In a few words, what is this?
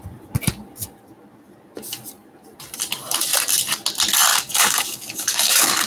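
card wrapper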